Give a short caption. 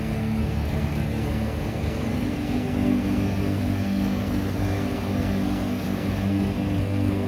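Motorboat engine running steadily under way, its pitch shifting up and down a little now and then.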